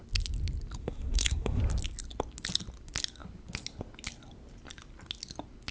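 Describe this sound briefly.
Close wet mouth sounds made right against the microphone for ear-eating ASMR: dozens of sharp lip smacks, tongue clicks and mock nibbling, some in quick runs, with a low rumble now and then.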